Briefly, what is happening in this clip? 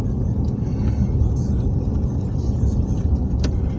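Car driving slowly, heard from inside the cabin.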